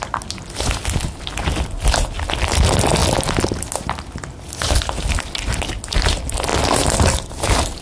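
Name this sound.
slime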